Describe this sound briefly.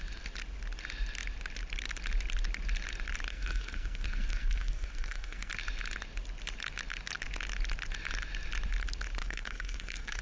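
Snowboard sliding over fresh snow: a steady crackling hiss, full of fine ticks, that rises and falls in level. Under it runs a low rumble of wind on the camera's microphone.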